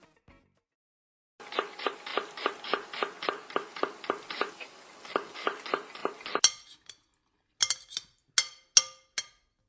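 A fast, even run of clinks, about five a second, lasting about five seconds, like a hard utensil striking glass or china. After a short pause come five separate clinks.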